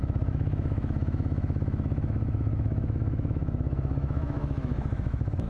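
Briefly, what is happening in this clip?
Honda CBR125R's 125 cc single-cylinder four-stroke engine through an Ixil Hyperlow aftermarket exhaust, heard from the rider's seat while riding.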